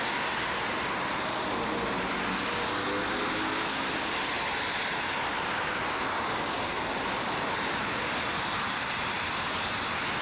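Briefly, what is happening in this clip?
Road traffic on wet asphalt: steady tyre hiss as trolleybuses and cars drive past one after another.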